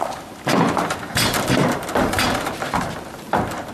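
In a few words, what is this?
horse hooves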